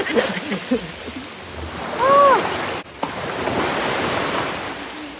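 Sea waves washing and splashing against shore rocks, a steady rush of surf, with short voice fragments and a brief exclamation partway through.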